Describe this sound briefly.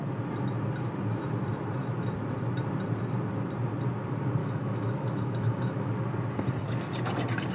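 A utensil scraping and stirring quickly in a stainless steel double-boiler bowl as egg yolks, lemon juice and water are worked into a hollandaise base. It comes in three spells of rapid scratchy strokes.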